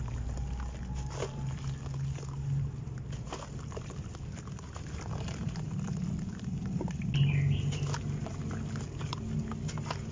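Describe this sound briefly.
Dry red dirt block crumbled by hand over a tub of water: gritty crumbling with many small clicks as crumbs and dust fall and splash into the water, and wet dirt squeezed and sloshed. A low, uneven hum sits underneath.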